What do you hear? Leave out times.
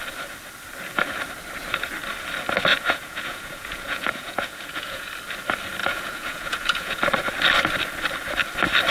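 Mountain bike riding over a dirt trail: a steady rolling noise of tyres on the ground, with irregular rattles and sharp knocks from the bike as it goes over bumps.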